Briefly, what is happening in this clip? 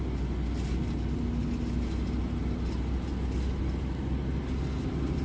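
Scania OmniLink single-deck bus heard from inside the saloon on the move: steady engine drone and road rumble.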